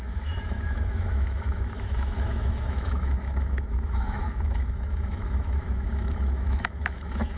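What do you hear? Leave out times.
Steady engine drone with a heavy low rumble, holding an even pitch without revving.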